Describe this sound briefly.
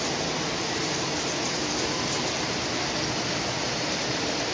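Popcorn production line machinery running steadily, an even, dense mechanical din.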